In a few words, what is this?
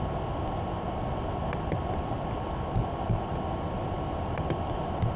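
mouse click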